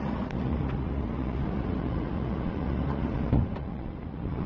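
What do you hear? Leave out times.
2011 Mitsubishi Challenger's engine running at idle.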